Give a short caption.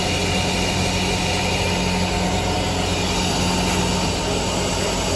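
Steady mechanical hum of carpet-cleaning equipment running.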